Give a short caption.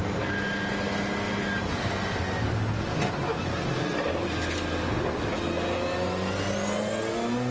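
Mazda RX-7 time-attack race car's engine heard from inside the cockpit under hard driving.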